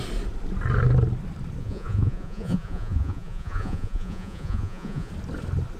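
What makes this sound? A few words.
lion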